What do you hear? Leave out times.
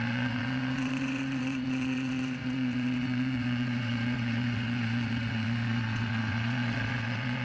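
1968 Honda CB350's air-cooled parallel-twin engine running hard at high revs under racing load, its pitch holding steady.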